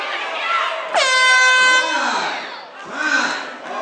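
An air horn sounds once for a little under a second, about a second in, signalling the end of the round. Crowd shouting and voices carry on around it.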